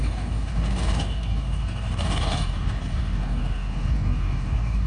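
Heavy vehicle engine idling with a steady deep rumble, with two short rushes of noise about one and two seconds in.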